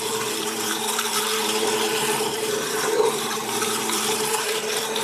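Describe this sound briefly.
Stick blender running steadily in raw soap batter, blending it to trace.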